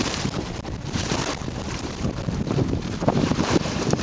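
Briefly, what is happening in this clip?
Wind buffeting the microphone in gusts over the rush of water along the hull of a small sailing dinghy under way.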